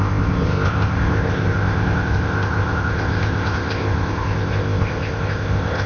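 Engine of an Optimas H88 paving-stone laying machine running steadily as the machine drives and positions its clamp, a low even hum without changes in pitch.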